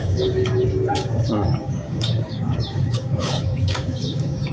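Small birds chirping in the background, a scatter of short high chirps, with a sharp click near the end.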